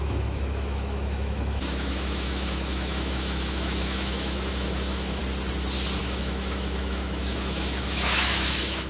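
Water hose spraying in a milking parlour pit: a steady hiss that starts about one and a half seconds in, grows loudest near its end and stops shortly before the end, over a steady low machine hum.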